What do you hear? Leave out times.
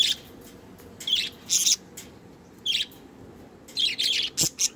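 Budgerigars chirping and chattering close up: many short, high calls in quick, irregular succession.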